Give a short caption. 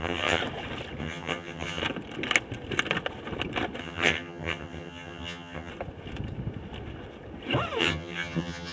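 Gear being handled in a mesh tackle bag close to the microphone while searching for hook removers: irregular scraping, rustling and clicking, with a zipper.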